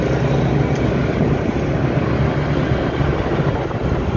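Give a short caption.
Small motorbike engine running steadily while riding along a paved road, with wind noise on the microphone.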